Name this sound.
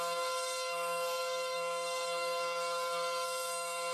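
warning siren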